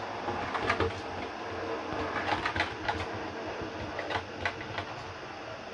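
Heljan O gauge Class 50 model diesel locomotive running along the track: a steady motor hum with irregular clicks of the wheels over rail joints and pointwork. The sound grows fainter near the end as the locomotive moves away.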